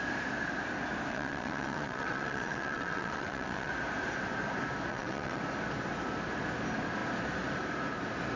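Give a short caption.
Foam convoluter running: a steady mechanical noise with a constant high whine over it.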